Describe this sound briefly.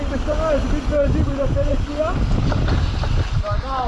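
Mountain bike ridden fast downhill: heavy wind buffeting on the camera microphone over the rumble and rattle of tyres on dirt and gravel.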